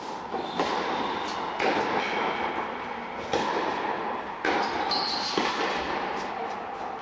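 Tennis rally on an indoor hard court: a serve, then rackets striking the ball and the ball bouncing, about six sharp hits roughly a second apart, each echoing in the hall.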